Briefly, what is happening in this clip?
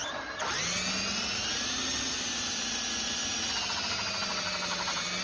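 A few faint clicks as the drill chuck is hand-tightened on the bit.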